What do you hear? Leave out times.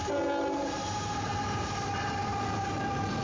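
CSX freight train passing, led by a GE Evolution-series diesel locomotive.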